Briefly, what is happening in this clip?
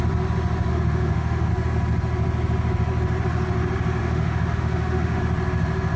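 Toyota 1JZ-GTE turbocharged inline-six idling in a drift car that is not yet tuned.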